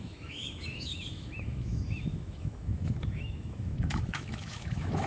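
Small birds chirping in short, arched calls over a steady low outdoor rumble. About four seconds in, a few sharp brief noises cut in.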